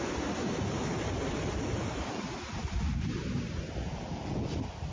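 Surf breaking and washing up a sandy beach, a steady rush of noise, with wind gusting on the microphone and growing stronger after about two seconds.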